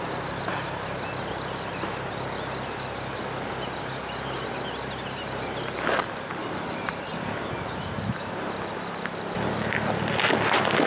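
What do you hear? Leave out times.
Crickets trilling with a steady, high-pitched tone.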